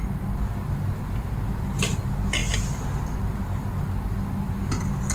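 Light clicks and clinks of a metal knife and a spatula touching a glass baking dish as brownies are cut and lifted: about six short ticks, the sharpest about a third of half a second in and a small cluster near the end, over a faint low hum.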